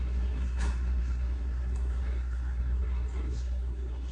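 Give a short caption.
A locomotive running light through a station on the through track, its engine and wheels rumbling as it approaches and passes close by.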